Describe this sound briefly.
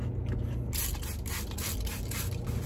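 Paper towels being handled.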